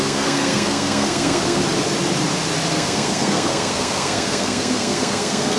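Steady rushing water, an even noise that holds its level throughout.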